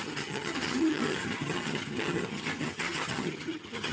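Two puppies play-fighting, giving small growls and grumbles, with scattered clicks of paws and claws scuffling on a concrete floor.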